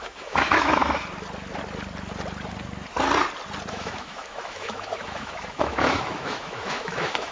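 Wild animal calls: short harsh bursts about every two and a half seconds, between a jaguar and giant otters on the riverbank.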